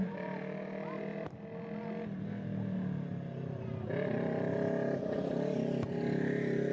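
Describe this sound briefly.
A motor vehicle's engine running as it drives along the street close by.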